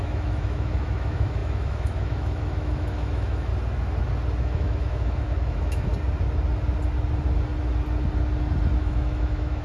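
ET122 diesel railcar's engine running as the train creeps toward the platform: a steady low rumble with a constant hum over it, and a few faint clicks about five and a half seconds in.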